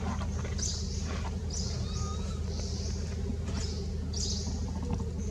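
Baby macaque crying: a series of short, high-pitched squeals, about one a second, over a steady low hum.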